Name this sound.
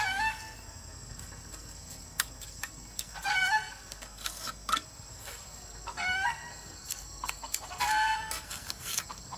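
chicken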